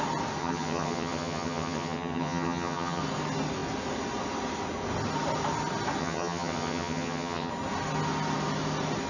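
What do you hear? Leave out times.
Steady hum and hiss of machine-shop machinery running.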